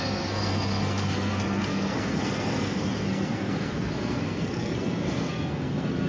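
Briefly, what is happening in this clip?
Steady low rumble of motor-vehicle engines.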